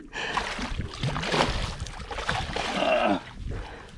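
Water splashing and sloshing as a large hooked fish thrashes at the surface while it is landed by hand.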